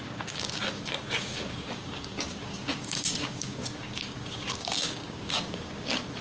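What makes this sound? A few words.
chewing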